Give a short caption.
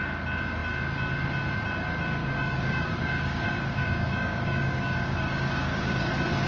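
Grade-crossing warning bell ringing steadily while an approaching diesel-hauled freight train grows louder.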